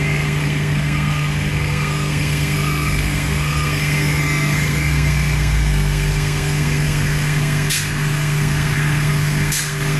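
Steady drone of shipyard machinery with a boom lift's warning alarm beeping about once every two-thirds of a second, which stops around four and a half seconds in. Near the end there are three short hissing bursts of spray from a paint spray gun.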